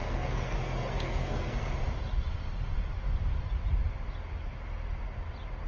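Diesel engine of SNCF locomotive BB 67621 running steadily with a low throb. About two seconds in, the high hiss drops away and the engine sounds more distant.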